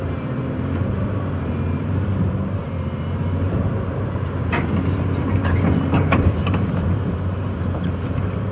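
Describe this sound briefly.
2004 Volvo EC210BLC tracked excavator's six-cylinder diesel running steadily under load, with a whine that rises and falls as the upper structure swings and the boom and bucket move.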